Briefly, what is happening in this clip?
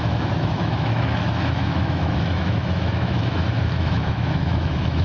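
A pack of dirt-track race cars running together around the oval, heard as a steady, loud, low drone of several engines.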